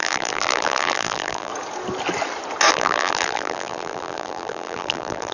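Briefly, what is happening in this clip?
Small boat moving on a river: a steady rush of water and wind, broken by irregular loud gusts buffeting the microphone.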